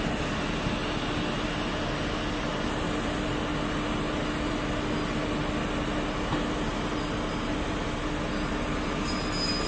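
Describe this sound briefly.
Indian Railways WAG-7 electric locomotive hauling a freight train along the line: a loud, steady rumble of wheels on rail.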